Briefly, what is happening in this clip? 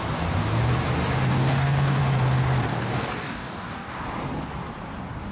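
Steady road-traffic and vehicle rumble mixed with the low engine drone of an approaching Long Island Rail Road diesel train.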